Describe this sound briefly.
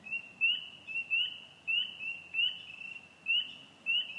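Spring peepers calling.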